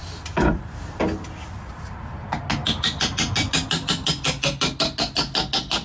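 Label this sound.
hammer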